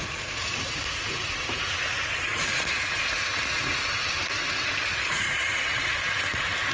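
Chicken pieces sizzling in oil and green curry paste in a steel pot. The sizzle gets louder about two and a half seconds in, as chopped tomatoes are tipped in, and again about five seconds in. A few light knocks come from the wooden spoon stirring.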